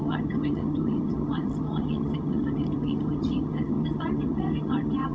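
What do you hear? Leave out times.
Steady roar of engines and airflow inside a jet airliner's cabin in cruise flight. Scattered passenger voices run faintly underneath.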